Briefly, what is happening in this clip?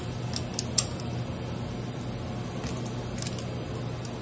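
Steady mechanical-room hum with a strong low tone, and a few light metallic clicks from a wrench loosening the bolts of a pump's split rubber shaft coupling.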